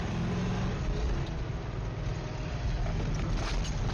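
Truck engine running hard as it drives through mud, heard from inside the cab, with mud spattering against the windshield and body. Sharp knocks and clatters come a few times, mostly in the second half, as the truck jolts along.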